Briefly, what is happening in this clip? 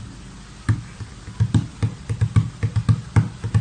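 Scattered light clicks and taps.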